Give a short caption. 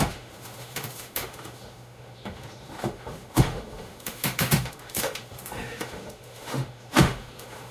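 Pry bar working at old wooden roof boards overhead: irregular knocks, scrapes and creaks of metal on wood.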